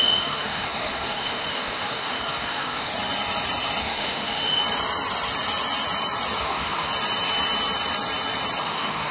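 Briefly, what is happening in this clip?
DeWalt 60V cordless leaf blower running steadily at full blast, a continuous rushing whoosh of air.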